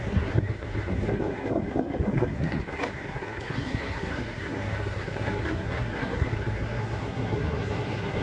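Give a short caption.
Steady rolling noise of a bicycle being ridden along a street, with a low rumble and a few sharp clicks or knocks.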